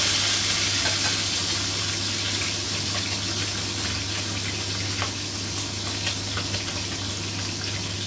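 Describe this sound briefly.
Boiled pork loin slices sizzling in hot oil in a frying pan.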